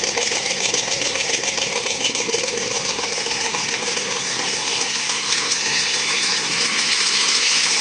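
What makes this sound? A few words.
car engine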